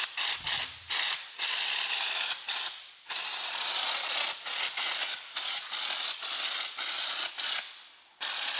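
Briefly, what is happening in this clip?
Compressed-air spray gun with a screw-on bottle spraying a textured, fine-grit coating at about 4 bar: a loud hiss in repeated spurts, cut off for a moment each time the trigger is let go, with a few longer pauses.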